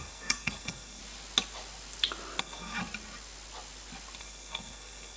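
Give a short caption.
Small metal clicks and taps of pliers working a thin strip of metal against a steel block held in a clamp, irregular and light.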